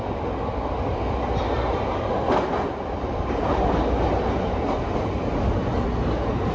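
Chicago CTA subway train pulling into an underground station: a steady rumble of wheels on rails that grows louder as it comes alongside, with one sharp clack about two seconds in.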